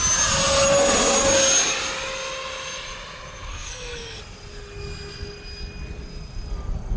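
Freewing A-10 RC jet's twin electric ducted fans whining in a fast low flyby, with a rush of air. It is loudest a second or two in, then drops in pitch about halfway through and fades as the jet flies off.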